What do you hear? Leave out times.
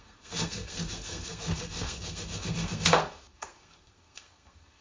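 3D-printed carbon-fiber PLA hand saw cutting a thin strip of wood in quick back-and-forth strokes.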